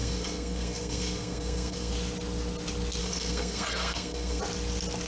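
A steady low hum, with a few faint rustles and soft clicks of Bible pages being turned; the strongest rustle comes about three and a half seconds in.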